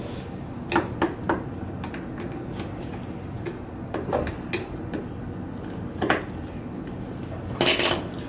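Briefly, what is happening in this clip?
Scattered metal clinks and knocks from hands and tools working on an oil burner, over a steady low background.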